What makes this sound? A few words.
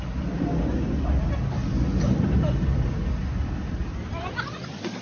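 wind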